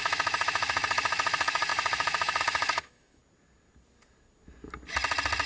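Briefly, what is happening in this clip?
Airsoft support machine gun firing long full-auto bursts, a fast even rattle.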